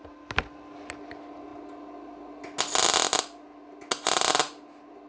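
MIG200 D3 inverter welder striking short MAG tack welds on 0.7 mm steel sheet with 0.8 mm solid wire under argon/CO2 gas. Two short bursts of arc crackle, each about half a second, come about three and four seconds in, and a third starts at the very end, over a faint steady machine hum. The arc runs smoothly at this low setting and makes clean tacks.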